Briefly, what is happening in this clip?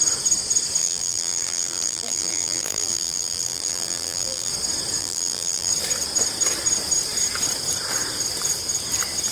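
Insects trilling in the hillside vegetation: a steady, high-pitched trill with a fast pulse.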